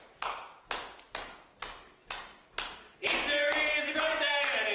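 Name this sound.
hand claps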